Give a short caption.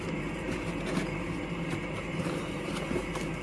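Cordless handheld sewing machine running steadily.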